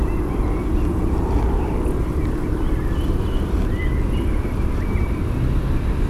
Dijk, Kunstgemaal Bronkhorst, Netherlands - night parabol
Nighttime recording. Telinga Parabolic microphone.
Recording made for the project "Over de grens - de overkant" by BMB con. featuring Wineke van Muiswinkel.